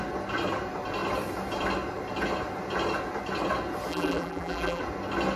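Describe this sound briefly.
Stand mixer motor running steadily at speed 5 while it creams butter and icing sugar in a stainless steel bowl.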